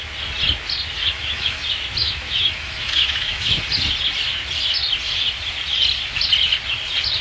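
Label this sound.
osprey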